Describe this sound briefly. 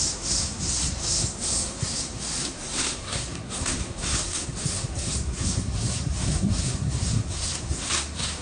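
LEGO Mindstorms EV3 Rubik's cube robot (MindCub3r) at work: its motors and plastic gears turn and flip the cube in its tray.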